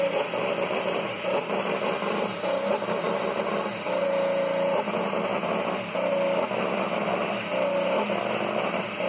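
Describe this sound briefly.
Honda IndyCar's 2.2-litre twin-turbo V6 running during a warm-up, revved in frequent short blips so that the engine note keeps rising and falling.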